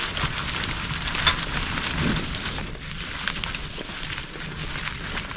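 Bicycle tyres rolling over a farm dirt trail, a steady crackle of many small clicks over a low rumble.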